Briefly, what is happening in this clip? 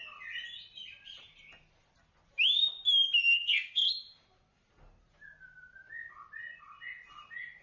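Female Oriental magpie-robin (kacer poci) calling the male.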